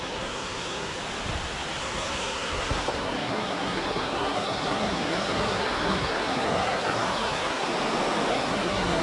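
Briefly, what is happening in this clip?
Waterfall pouring into a rock plunge pool.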